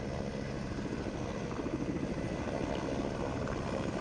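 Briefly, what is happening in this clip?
Firefighting helicopter running steadily, its rotor chopping fast over an even engine hum, with no break or change in level.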